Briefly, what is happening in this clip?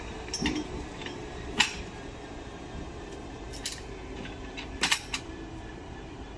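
Class 66 diesel locomotive's two-stroke V12 engine running as it pulls away, growing steadily fainter as it recedes.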